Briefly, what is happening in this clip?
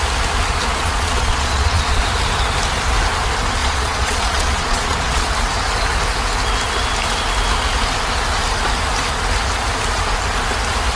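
Steady heavy rain falling on a campervan's roof and windows.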